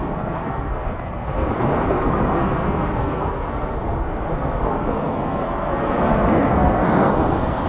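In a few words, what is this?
wind and surf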